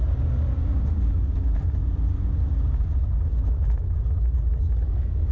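Alfa Romeo GTV 2000's twin-cam four-cylinder engine running steadily as the car is driven, heard from inside the cabin as a loud low drone, with scattered faint ticks and rattles over it.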